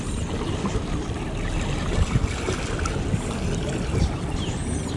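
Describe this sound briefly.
Passenger fast ferry's engines rumbling low and water churning along its hull as it gets under way.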